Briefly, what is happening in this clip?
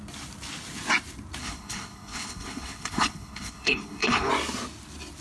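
A utensil stirring and scraping jute mallow (mloukhiyeh) leaves around a pan as they fry in fat, a stage of drying them out until crisp. It is a run of short rustling scrapes.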